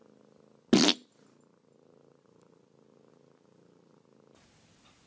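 Domestic cat purring quietly and steadily, with one short, loud, sharp sound about half a second in.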